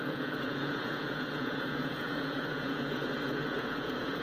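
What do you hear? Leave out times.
Double-stack container cars of a CSX intermodal freight train rolling past, a steady rumble of steel wheels on the rails.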